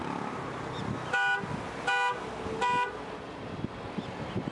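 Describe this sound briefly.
A vehicle horn sounding in two sets of three short honks.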